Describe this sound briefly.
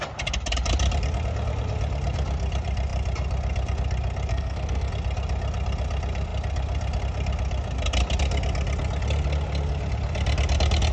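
1955 Farmall 300 tractor's four-cylinder gasoline engine running as the tractor drives, a steady low drone that swells briefly a few times.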